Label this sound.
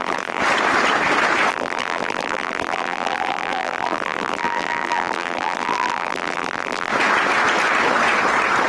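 applause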